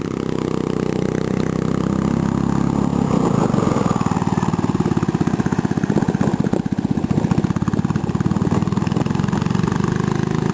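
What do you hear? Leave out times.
Small lawnmower-type gas engine on a wooden go-kart running and revving up and down as the kart drives around, its pitch rising and falling again and again.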